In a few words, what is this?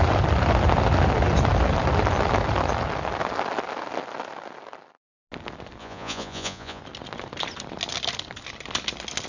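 rain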